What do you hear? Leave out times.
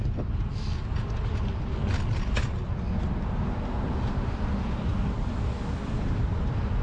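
Wind rumbling on the microphone of a moving bicycle, over the steady noise of street traffic, with a few sharp clicks.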